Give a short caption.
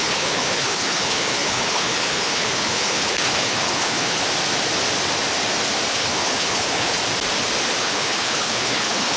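Steady rush of a tall waterfall falling onto rocks, loud and unchanging.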